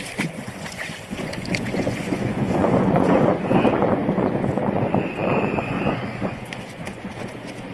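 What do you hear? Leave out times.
Australian salmon thrashing in the water beside a kayak as it is netted: irregular splashing and sloshing, with wind on the microphone.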